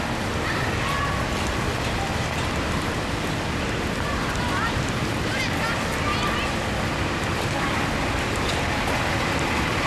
School playground, sounds of children playing basketball.
A student fakes an injury to avoid playing soccer with her classmates.
United States, 17 February, 10:10